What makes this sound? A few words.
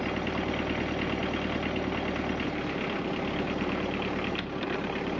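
tractor engine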